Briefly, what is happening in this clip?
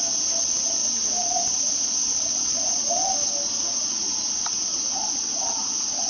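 Loud, steady chorus of summer cicadas, a dense high hiss that does not let up, with faint voices of people in the background.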